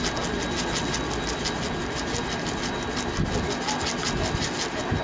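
Crinkling and rustling of clear disposable plastic gloves as a gloved hand holds and tops a waffle: many small irregular crackles over a steady low background rumble.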